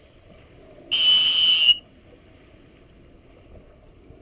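One sharp blast on a hand whistle, a steady high-pitched tone lasting just under a second, blown close to the microphone. Low wind and water noise runs under it.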